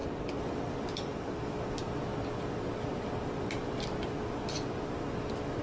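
Torque screwdriver with a hex bit tightening the small flange screws of a probe onto a millimetre-wave module: a few sharp, irregularly spaced clicks as the driver reaches its set torque, over a steady room hum.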